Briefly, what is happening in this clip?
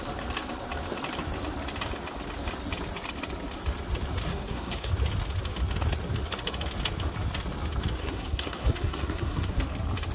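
Electric go kart driven by a car alternator converted to a motor, whirring steadily as it pulls a loaded trailer along wet tarmac.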